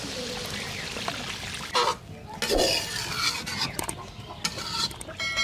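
Catfish frying in spice paste in a pan: a steady sizzle for about two seconds. Then the pan is stirred, with irregular scrapes and clinks of the spoon against the pan.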